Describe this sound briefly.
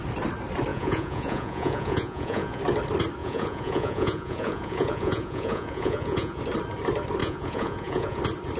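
Yuanhan YH-S01 automatic wire cutting, stripping and double-end crimping machine running: a steady, rapid mechanical clatter of clicks and knocks from its feed, cutter and crimping presses.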